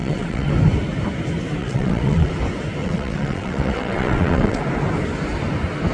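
Airbus A380's four jet engines running on final approach to landing: a steady low rumble that swells and dips slightly.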